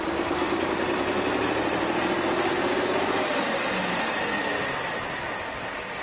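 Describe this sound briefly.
Large Soviet wheeled tractor's diesel engine revving hard in several long surges, straining to pull the bogged SUV out of the mud. Its pitch climbs through each surge, with a high whine sweeping up and down.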